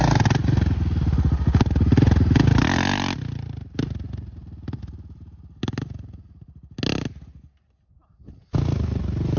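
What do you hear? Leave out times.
Sport ATV engine revving hard and easing off under the throttle during wheelie runs.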